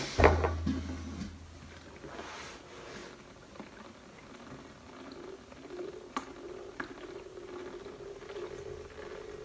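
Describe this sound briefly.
A man chugging a sports drink from a plastic bottle, mostly faint gulping and swallowing.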